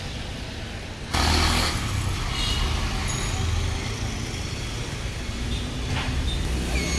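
Road traffic noise: a steady low rumble of passing vehicles, jumping louder about a second in.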